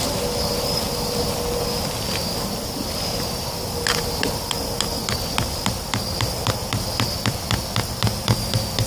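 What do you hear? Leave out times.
Hammer driving steel sod pins through landscape fabric into hard, dry ground.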